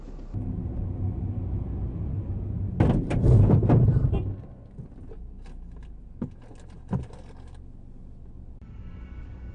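Dashcam recording of a car collision, heard inside the car: steady engine and road noise, then a sudden loud crash about three seconds in lasting over a second, followed by two short sharp knocks.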